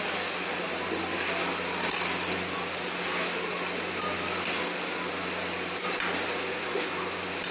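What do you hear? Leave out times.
Chili paneer sizzling in a stainless steel pan while a metal slotted spoon stirs it, clinking and scraping against the pan at irregular intervals.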